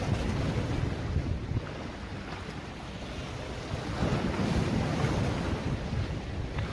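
Wind buffeting the microphone over open-sea waves washing against the boat, with the water noise swelling louder about four seconds in.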